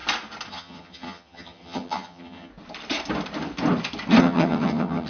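Crinkling and rustling of plastic film and foil-faced butyl sound-deadening mat being handled and pressed onto a truck door's inner sheet metal. The crackles are dense and irregular and grow loudest in the second half.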